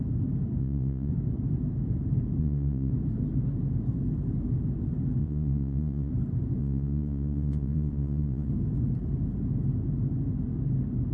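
Steady low rumble inside the cabin of an Airbus A330-300 in flight: its Rolls-Royce Trent 700 jet engines and the airflow over the fuselage.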